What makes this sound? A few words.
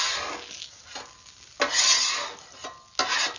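griddle scraper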